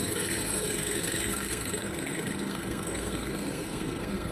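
Steady low mechanical hum, like an idling engine, with a faint high-pitched whine above it.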